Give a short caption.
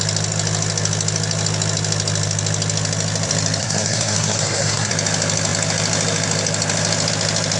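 An old tractor's engine running at a steady speed, unchanging throughout.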